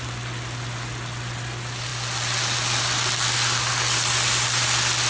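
Diced chicken sizzling in a nonstick skillet with the heat turned up, its liquid cooking off so the pieces start to brown. The sizzle grows louder about one and a half seconds in as the pieces are stirred with a spatula.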